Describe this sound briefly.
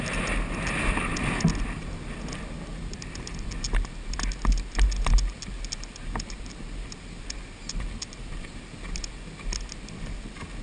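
Wind buffeting the microphone of an action camera on a rider at polo, with scattered knocks and rattles of a polo pony's hooves and tack as it canters.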